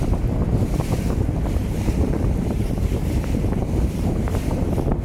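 Heavy wind buffeting the microphone over the rush and splash of choppy water alongside a moving inflatable boat.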